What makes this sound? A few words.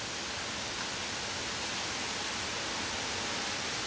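rain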